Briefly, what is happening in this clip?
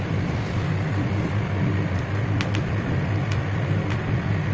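A steady low rumble.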